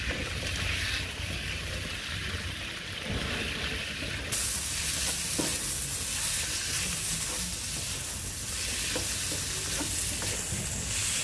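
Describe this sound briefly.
Raw chicken pieces sizzling in hot oil in a wok while being stirred and turned with a spatula.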